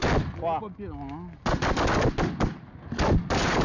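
Fireworks going off at close range: sharp bangs in quick volleys, a short burst right at the start, then dense rapid salvos from just under two seconds in and again from about three seconds in.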